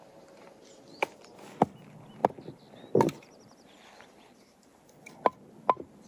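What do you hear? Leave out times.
Split firewood logs knocking against each other as they are picked up and stacked into an armful: a string of sharp wooden clunks at uneven intervals.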